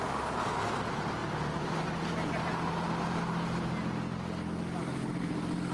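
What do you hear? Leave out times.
Road traffic running past.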